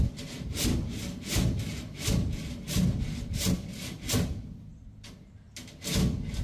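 Hand saw cutting through steel rebar, one hard back-and-forth stroke about every three-quarters of a second. The strokes stop briefly a little past the middle, then start again.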